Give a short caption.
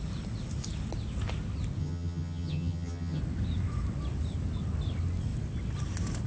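Scattered short bird chirps.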